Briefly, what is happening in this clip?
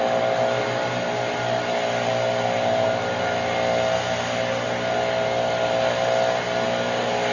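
Diesel locomotive engine running steadily at a constant speed, a continuous low hum with a strong mid-pitched drone on top.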